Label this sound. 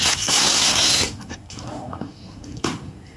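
gift wrap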